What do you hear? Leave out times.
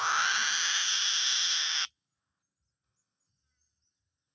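A young bird of prey giving five loud, drawn-out screeching calls, the food-begging of a young raptor being hand-fed.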